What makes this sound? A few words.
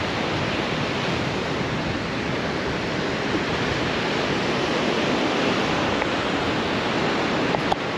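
ocean surf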